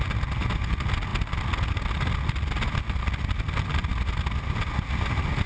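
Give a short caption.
Steady engine drone of a jump plane heard inside the cabin, with several low steady tones.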